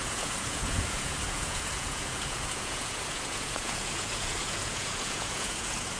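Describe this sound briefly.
Steady rush of water falling from a backyard koi-pond waterfall into the pond.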